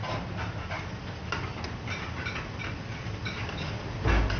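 Busy commercial kitchen at a gas range: a steady rushing noise under scattered clinks and knocks of ladles on metal pans, with a heavy low thump about four seconds in.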